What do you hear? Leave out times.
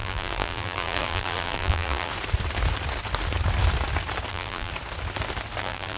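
Heavy rain steadily pelting down on a tarp overhead.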